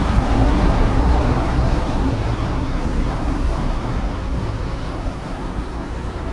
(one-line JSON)
{"title": "Zürich West, Schweiz - Escher-Wyss-Platz", "date": "2014-12-31 12:00:00", "description": "Escher-Wyss-Platz, Zürich West", "latitude": "47.39", "longitude": "8.52", "altitude": "405", "timezone": "Europe/Zurich"}